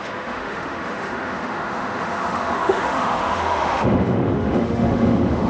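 Outdoor road-traffic noise, a steady hiss that grows louder. About three and a half seconds in it changes suddenly to a louder, deeper rumble of traffic with wind on the microphone.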